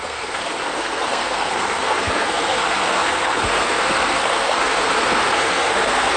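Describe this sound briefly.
Waterfall sound.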